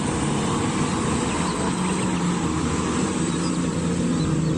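Large mining dump trucks' diesel engines running steadily as the trucks drive on a dirt haul road.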